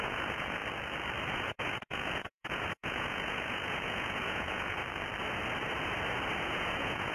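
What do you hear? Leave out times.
Steady receiver hiss from a 2 m (144 MHz) SSB WebSDR receiver, with no treble above the receiver's passband.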